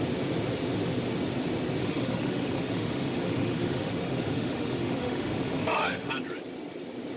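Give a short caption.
Steady drone of a light aircraft's engine and airflow heard inside the cabin on final approach.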